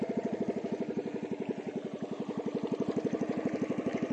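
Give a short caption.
Small motor of a narrow wooden river boat passing close by, a steady rapid chugging that grows louder as the boat comes nearer.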